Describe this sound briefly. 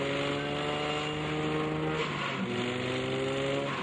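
Tractor-driven banana waste shredder running with the tractor engine.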